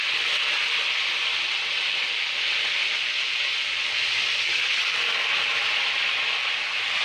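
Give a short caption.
Fish deep-frying in oil in a wok.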